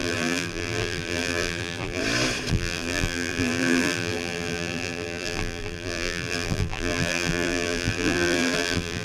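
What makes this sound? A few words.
dirt bike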